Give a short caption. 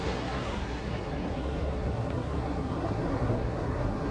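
Surf washing up a sandy shore, heard close at the waterline, with wind rumbling on the microphone.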